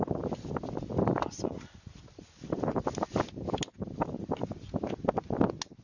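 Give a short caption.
Hands handling and pressing down the plastic air filter housing lid of a BMW E46 M43 engine, scraping and rattling plastic with a few sharp clicks.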